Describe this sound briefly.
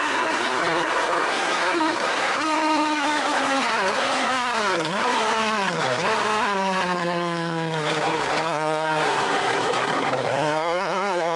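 Yamaha R1 motorcycle inline-four engine running hard in a lightweight open sports car. Its pitch climbs steadily through each gear and drops back at the shifts.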